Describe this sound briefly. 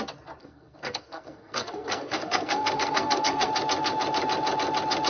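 Home embroidery machine starting to stitch: a few light taps.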